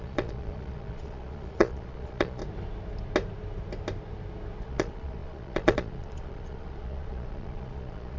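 About eight sharp, irregularly spaced clicks of a plastic syringe and tube being worked against an Epson printhead as it is flushed clean, over a steady low hum.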